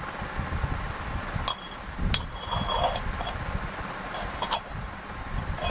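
Stainless-steel tumbler clinking and scraping on a stone floor as a baby knocks and pushes it, about half a dozen sharp metallic clinks with a brief ring. A low steady rumble runs underneath.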